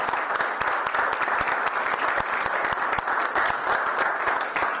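Audience applauding with dense, steady clapping that dies away right at the end.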